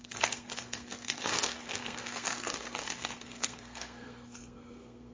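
Small plastic zip-top parts bag crinkling and rustling as it is handled and opened, with the plastic relay tube drawn out of it; a dense run of crackles that dies down after about four seconds.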